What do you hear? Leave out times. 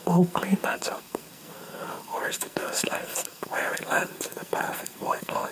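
Whispered speech: one voice reading aloud in a whisper, with short pauses.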